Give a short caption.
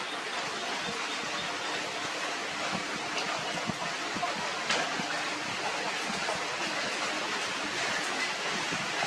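Steady rushing of water, an even hiss with no rhythm, with a few faint ticks and knocks now and then.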